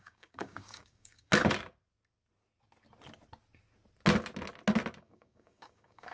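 A series of thunks and knocks: small plastic toys being handled and knocked against a hard floor, the loudest about one and a half seconds in and again at about four and a half seconds.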